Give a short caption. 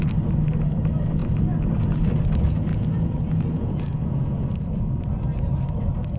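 Interior sound of a 2009 MAN 18.310 HOCL-NL city bus under way.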